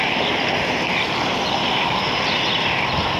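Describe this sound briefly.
Steady wind rush and tyre rolling noise from a bicycle ridden along a paved street, with faint high ticks scattered through it.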